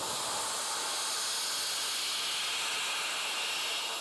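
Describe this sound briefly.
Dry ice blaster at its highest pressure, about 120 PSI, firing a jet of dry ice onto a painted car bumper: a loud, steady hiss that starts abruptly.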